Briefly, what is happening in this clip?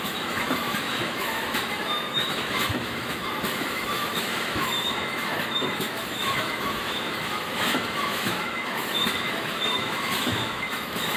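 Bag-loading belt and roller conveyors running: a steady mechanical clatter with many small knocks, and a faint high squeak that keeps recurring.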